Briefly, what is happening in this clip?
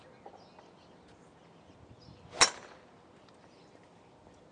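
Golf driver striking a ball off a tee.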